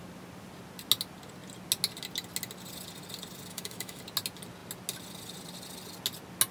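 Raw eggs being beaten in a small ceramic bowl with a metal utensil: faint, irregular clicks of metal tapping against the bowl, with a soft rapid swishing through the middle.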